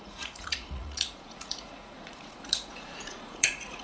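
Close-miked chewing of soft egg momo dumplings, with scattered light clicks of a fork on a plate and a low bump about a second in.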